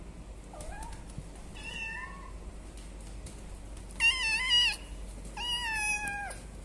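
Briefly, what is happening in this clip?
A kitten meowing again and again: about a dozen high calls that fall in pitch, some coming in quick pairs.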